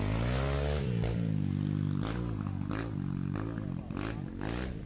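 Motorcycle engine revving hard on an off-road course, its pitch rising and falling over and over as the throttle is worked, with several sharp clacks in between.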